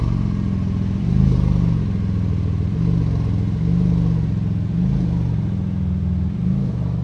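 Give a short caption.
Porsche 991 GT2 RS's twin-turbo flat-six running at idle through its exhaust, the note rising and falling slightly.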